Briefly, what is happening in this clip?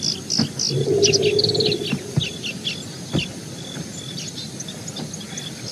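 Outdoor ambience of small birds chirping and calling, with a faint steady high-pitched drone underneath.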